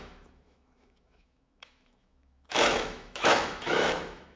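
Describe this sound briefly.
Cordless drill driver screwing a fixing with a washer into a plastic gutter.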